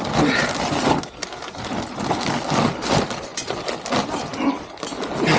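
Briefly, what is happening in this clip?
Compost and garden soil being emptied from plastic bags into a raised bed and spread by hand.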